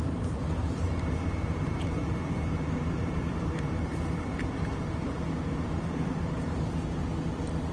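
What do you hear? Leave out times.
Airbus A320's jet engines at climb power after takeoff, heard inside the passenger cabin as a steady, low, even drone.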